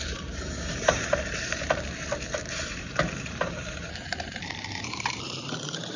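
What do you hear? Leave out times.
Ingredients and chicken being laid into a clay pot.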